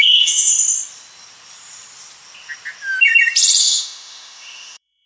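Songbirds chirping and trilling in two short bouts of high, quick notes, the second about three seconds in, with a few fainter calls between; the sound cuts off suddenly about five seconds in.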